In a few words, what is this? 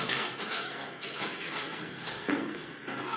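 hand tools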